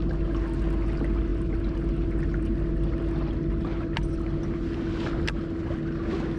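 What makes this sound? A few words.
electric motor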